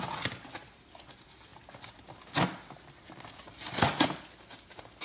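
Great Dane chewing and tearing at a cardboard dog-treat box: scattered short crinkles and rips of cardboard, the loudest pair about three and a half seconds in.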